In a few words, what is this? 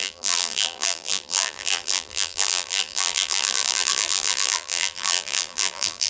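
sieve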